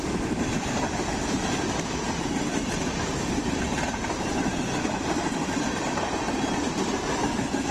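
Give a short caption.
Loaded freight train of covered hopper cars rolling past close by, steel wheels running on the rails in a steady, unbroken noise.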